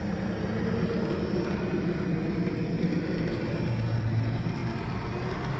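AZL Z-scale GP38-2 model locomotive running on track: the steady whir of its small electric motor and drive, with the wheels rolling on the rails.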